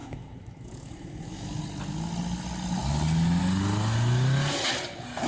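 Honda Civic-engined off-road buggy accelerating, its engine revving up in several rising pulls, loudest from about two and a half to four and a half seconds in. A short burst of hiss follows about four and a half seconds in.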